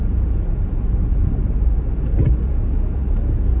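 Car running, heard from inside the cabin as a steady low rumble, with a single short knock about two and a half seconds in.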